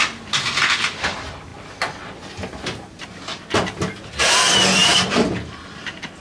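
Shower cabin's frame and glass panels being handled and fitted: scattered clicks and knocks, and a louder scraping noise lasting about a second, around four and a half seconds in.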